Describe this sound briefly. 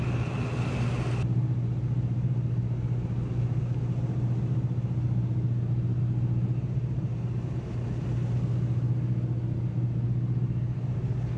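Steady low drone of a boat's engine running, heard on board over wind and water noise.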